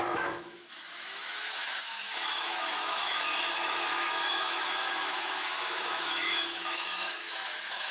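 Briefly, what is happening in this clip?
Makita 9-inch angle grinder with a metal cutting disc grinding through a steel RSJ beam, a steady harsh grinding noise.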